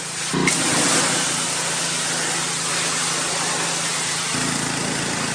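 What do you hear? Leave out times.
Pressure washer spraying water onto the rusted sheet metal of a 1965 VW Beetle.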